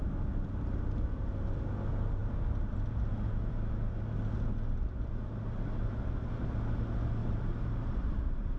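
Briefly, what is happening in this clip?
Car engine and road noise heard from inside the cabin while driving, a steady low rumble with the engine note rising and falling as the speed changes.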